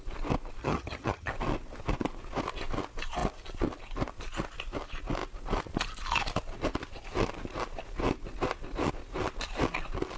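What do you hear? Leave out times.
Hard ice being bitten and chewed close to a clip-on microphone: a continuous run of sharp crunches and cracks in quick succession as the ice breaks between the teeth.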